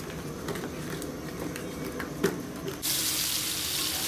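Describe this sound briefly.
Hilsa fish pieces and eggplant slices sizzling in hot oil on a large flat iron frying pan.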